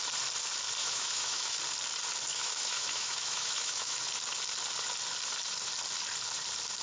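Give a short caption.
Boiled boneless beef and half-fried bitter gourd (karela) sizzling loudly in hot oil in a kadai while being stirred.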